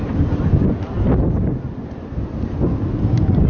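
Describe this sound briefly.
Boeing 777 passing low overhead on approach: loud rushing jet engine noise with a whine that slides down in pitch, over low wind rumble on the microphone. After a brief cut, an approaching Airbus A320-family airliner's engine noise comes in softer, under gusting wind.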